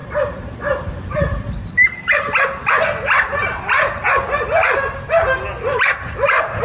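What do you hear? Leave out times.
A small Chihuahua barking. It starts with a few soft yips.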